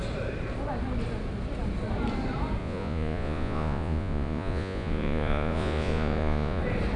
Yangpu District, Shanghai - soundwalk
From the building to the subway station, Went underground platforms, Binaural recording, Zoom H6+ Soundman OKM II
Shanghai, China